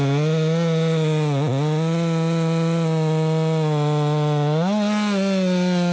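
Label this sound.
chainsaw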